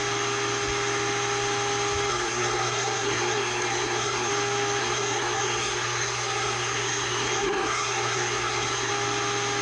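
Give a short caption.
Steady hum and rush of a small electric vacuum motor, the Seamer Down Now seaming tool running with no change in pitch or level.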